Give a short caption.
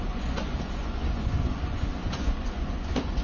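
SNCF BB 8630 electric locomotive hauling a rake of Trenitalia couchette cars slowly past.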